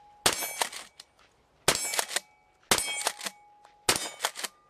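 Remington 870 Express Tactical 12-gauge pump-action shotgun fired five times, a shot a little more than a second apart. Each shot is followed by the quick clack of the pump being worked, and after several shots a struck steel target rings.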